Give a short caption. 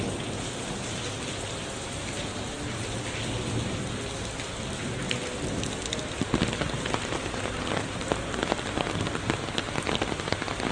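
Heavy rain falling steadily, with many close raindrops ticking and splashing.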